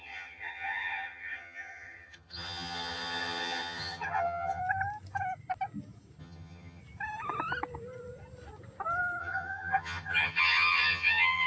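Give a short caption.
Chickens clucking and calling.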